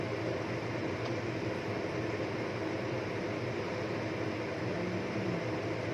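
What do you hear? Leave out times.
Covered frying pan of Indian lettuce cooking on the stove: a steady hiss of steam with a low hum beneath it.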